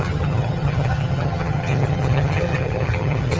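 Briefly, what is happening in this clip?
Diesel engine of a padfoot soil compactor roller running steadily as the roller moves over graded dirt.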